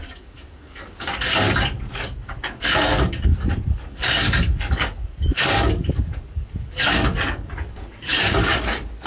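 Heavy metal strokes on an old fishing-boat engine being dismantled, about one every second and a half, each briefly ringing.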